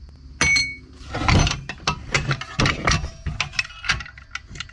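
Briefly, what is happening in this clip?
Metal clicks, taps and rattles as a worn wing nut is unscrewed and the guide plate of an old Black & Decker circular saw is worked loose by hand.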